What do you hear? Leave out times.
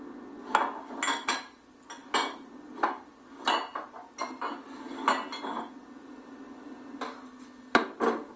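Mugs and glassware being handled in a kitchen, with irregular knocks and clinks as they are taken out and set down.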